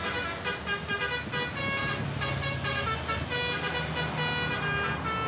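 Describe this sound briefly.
Telolet bus horns: multi-tone air horns playing quick, tune-like runs of notes, over the engines of passing buses.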